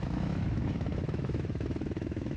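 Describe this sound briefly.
Dirt bike engine running close by, heard from the rider's own machine, its sound swelling and easing with the throttle as the bike rides a rough dirt trail.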